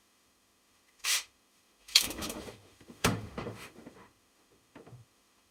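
Knocks and scrapes on a plastic pickup bed liner as someone shifts and kneels on it, in a few separate bursts with one sharp, loud knock just past the middle.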